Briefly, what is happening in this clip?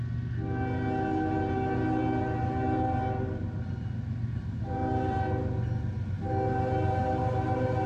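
CN freight train's lead diesel locomotive approaching a grade crossing and blowing its multi-tone air horn in the crossing pattern: two long blasts, a short one.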